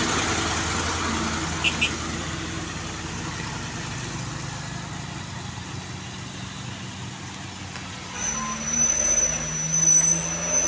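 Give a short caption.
Trucks and motorcycles driving past on a wet road: engines running with tyre hiss.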